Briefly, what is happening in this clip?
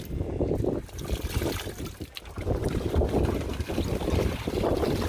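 Wind buffeting the microphone, a low uneven noise, with splashing and squelching from bare feet wading through shallow muddy water.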